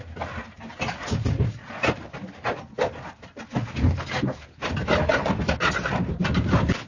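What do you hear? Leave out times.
Masons' steel trowels scraping up cement mortar and casting and spreading it on a brick wall.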